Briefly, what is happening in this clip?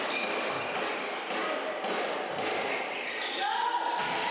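Indoor volleyball play in an echoing sports hall: a volleyball being struck and bounced again and again, short squeaks of shoes on the court, and players calling out.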